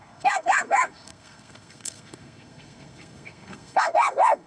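A puppy barking at a turtle: three quick barks about half a second in, a pause, then a rapid run of about four barks near the end.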